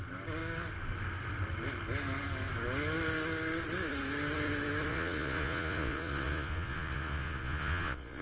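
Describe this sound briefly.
KTM 200 XC-W two-stroke dirt bike engine, heard from the rider's helmet, revving up and down repeatedly as it is ridden hard along a rough trail, with short knocks and clatter from bumps.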